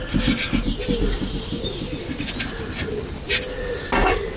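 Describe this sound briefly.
Rusty steel stove parts handled by hand, with sharp knocks, clinks and scraping as they are turned over and set down.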